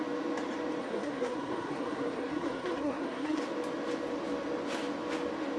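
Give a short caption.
Solar inverters and their transformer running, a steady hum and whir with several steady tones held throughout.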